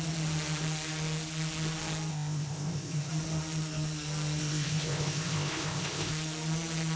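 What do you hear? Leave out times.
Camera drone's propellers and motors humming steadily at a constant pitch, picked up by the camera on board.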